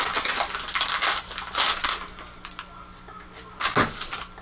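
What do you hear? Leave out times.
Sports trading card pack wrappers being torn open and crinkled, in three spells of crackling rustle, with two sharp taps in between.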